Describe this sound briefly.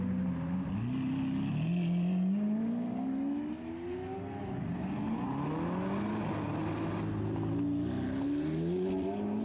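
Supercar engines revving and accelerating away one after another, their notes rising in repeated sweeps as they pull through the gears, several cars often heard at once.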